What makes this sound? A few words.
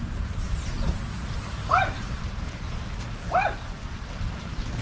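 dog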